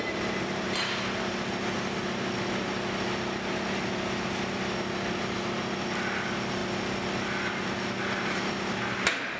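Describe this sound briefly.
Demolition excavator's engine and hydraulics running steadily as its grab works at a building's ceiling structure.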